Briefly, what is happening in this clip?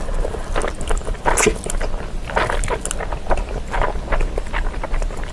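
Close-miked eating of jjajangmyeon, noodles in black bean sauce: wet chewing clicks and mouth sounds, broken by several loud slurps of noodles.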